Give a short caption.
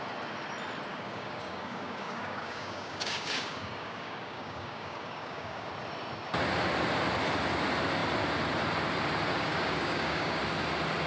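Steady outdoor background noise like distant road traffic.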